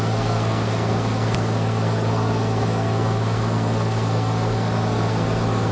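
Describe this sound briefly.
Cessna 182's engine and propeller in flight, a steady low drone that stays even throughout.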